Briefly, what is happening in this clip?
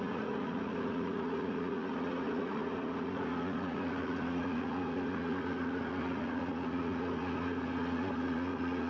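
Caterpillar D6R XL bulldozer's diesel engine running hard.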